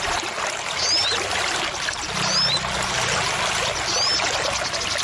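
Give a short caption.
Steady heavy rain pouring and splashing.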